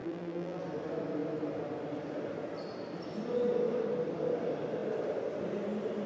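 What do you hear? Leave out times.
Indistinct chatter of many people talking at once in a large hall, a steady babble with no single voice standing out.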